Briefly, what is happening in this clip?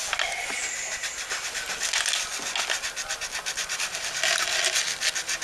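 Wax crayon scribbling back and forth on colouring-book paper: a fast, steady scratching of many short strokes, with a few louder taps now and then.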